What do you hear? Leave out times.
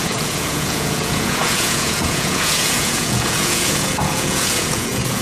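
Loofah, egg and cornstarch slurry sizzling in a nonstick frying pan.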